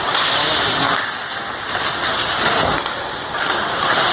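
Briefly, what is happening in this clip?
Ice hockey skates carving and scraping across rink ice, with several sharp clacks of sticks and puck, echoing in an indoor arena.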